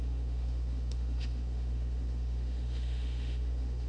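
Steady low electrical hum of the recording's background, with a couple of faint mouse clicks about a second in.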